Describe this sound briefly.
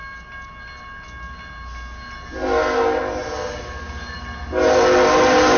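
Diesel locomotive air horn on an approaching freight train, sounded for the grade crossing.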